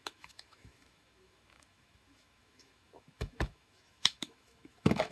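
Small clicks and taps of plastic paint-tube caps being opened and closed as acrylic paints are squeezed out, with a couple of louder knocks about three and a half seconds in, as tubes are set down on the table. Near the end, a burst of paper crinkling as the wax paper palette is handled.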